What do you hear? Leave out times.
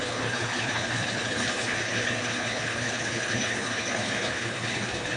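Upright vacuum cleaner running steadily, its motor holding one steady whine, as it is pushed back and forth over carpet.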